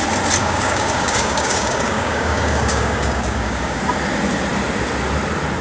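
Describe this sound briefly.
Steady city street traffic noise from cars passing.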